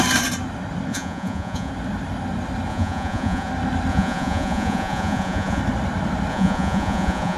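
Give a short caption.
Diesel engine of heavy construction machinery running steadily.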